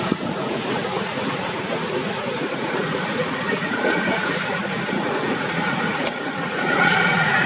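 Steady outdoor background noise with a single sharp click about six seconds in.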